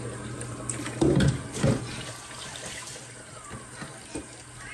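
Kitchen faucet running into a stainless-steel sink while rice is rinsed in a steel pot, with two sharp knocks a little over a second in, about half a second apart.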